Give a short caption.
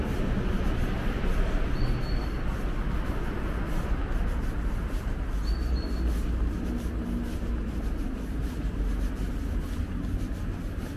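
Steady low rumble of city traffic.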